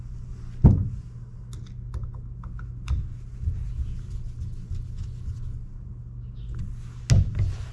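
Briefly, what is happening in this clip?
Small clicks and scrapes of a screwdriver driving in the cover screws of a Suzuki Bandit 1200 vacuum fuel petcock during reassembly, with a steady low hum underneath.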